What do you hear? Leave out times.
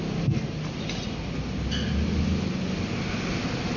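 Sledgehammer blows on a large truck tyre being worked onto its steel rim. There are five dull thuds.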